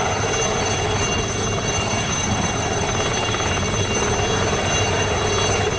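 Aérospatiale Alouette III helicopter hovering low, its turboshaft engine giving a steady high whine over the rotor noise.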